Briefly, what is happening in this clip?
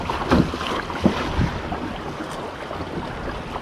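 Canoe being paddled through choppy river water: paddle splashes and water slapping against the hull, with wind buffeting the microphone.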